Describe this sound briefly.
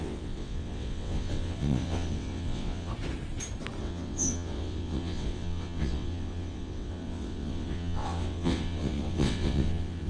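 Express passenger train coach running into a station, heard from its open doorway: a steady rumble of wheels on track with sharp knocks over rail joints and points.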